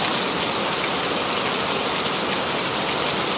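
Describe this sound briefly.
Steady rain falling: an even hiss of rain with an occasional sharper drop hit.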